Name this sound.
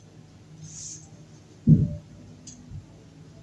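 screw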